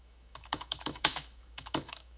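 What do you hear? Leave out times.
Computer keyboard typing.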